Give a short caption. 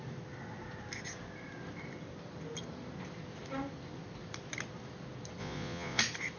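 Small sharp clicks and taps of metal tools and watch parts being handled.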